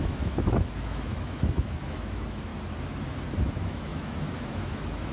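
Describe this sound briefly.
Hurricane Irma's wind and driving rain blowing hard in a steady dense rush, buffeting the microphone.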